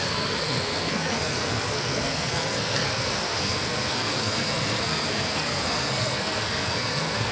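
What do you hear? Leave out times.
Waterfall stream rushing over granite boulders in small cascades: a steady rush of water.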